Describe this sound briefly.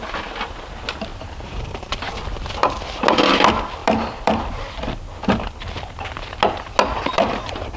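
Wooden mallet striking a chisel into a cedar log.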